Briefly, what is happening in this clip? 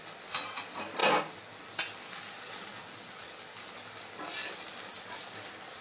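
A slice of bread coated in biuli dal (urad dal) batter frying in oil in a steel kadai: a steady sizzle, with clicks and scrapes of a steel spatula against the pan.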